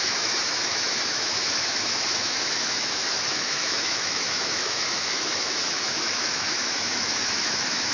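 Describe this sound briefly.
Small waterfall and cascades of a forest stream pouring over boulders: a steady rush and splash of water with no breaks.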